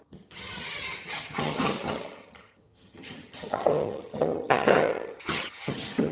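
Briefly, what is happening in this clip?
Cordless impact driver driving screws into plywood panels in repeated bursts: a motor whir that rises in pitch as it spins up, and a rapid hammering rattle as screws seat. Between the bursts come irregular sharp knocks of the plywood panels being handled.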